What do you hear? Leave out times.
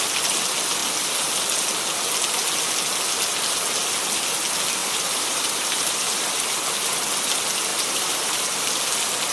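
Steady rain falling on leaves: an even hiss with scattered drop ticks and the odd louder drip.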